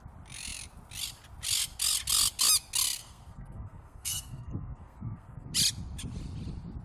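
Monk parakeets (Quaker parrots) squawking harshly: a quick run of about seven loud calls about half a second in, then a few more spaced-out calls.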